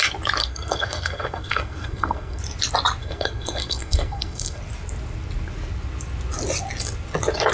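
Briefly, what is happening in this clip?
Close-miked chewing of fufu and vegetable soup eaten by hand.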